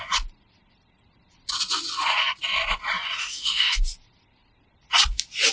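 Pencil writing on a paper workbook: a brief scratch at the start, then about two seconds of continuous gritty scratching as graphite strokes across the paper. A few short, sharp paper sounds come near the end.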